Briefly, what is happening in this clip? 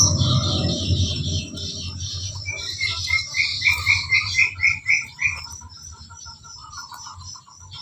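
Background chirping of small animals.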